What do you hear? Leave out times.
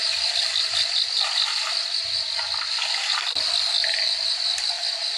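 A steady chorus of crickets and other insects trilling in fast pulses.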